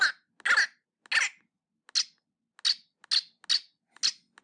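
A spoken "hello there" sample in a Kontakt Player sampler instrument, triggered note by note from the on-screen keyboard and heard through a speaker. There are about a dozen short notes, roughly two a second. Each is higher in pitch and shorter than the last as the notes move up the keyboard, so the voice is transposed up into a high squeak.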